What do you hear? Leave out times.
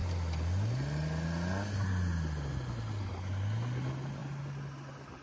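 Jeep Wrangler TJ engine revving hard under load on a tow strap, straining to pull a stuck semi truck out of snow and failing. It comes in three long pulls, each climbing in pitch and falling back.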